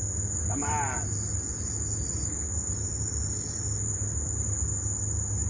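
Steady high-pitched trill of insects, with a low rumble underneath and a brief curved call about a second in.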